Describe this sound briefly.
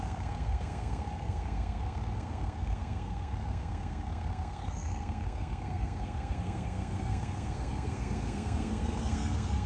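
Lakeside ambience: a steady mid-pitched drone with low wind rumble on the microphone.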